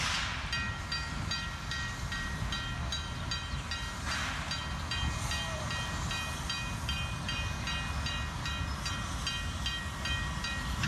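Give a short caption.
Small NZR D-class steam tank locomotive working a train: steady steam hiss with quick, regular exhaust beats.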